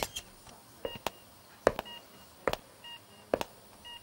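Hospital patient monitor beeping softly about once a second, with a few faint sharp clicks scattered between the beeps.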